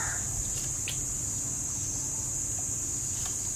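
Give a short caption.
A steady, high-pitched insect drone, with a few short bird calls and occasional sharp clicks over it.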